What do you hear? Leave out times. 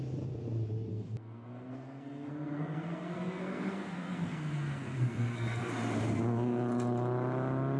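Renault Clio Sport rally car's engine revving hard under acceleration.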